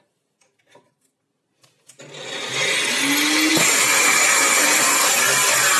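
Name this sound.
angle grinder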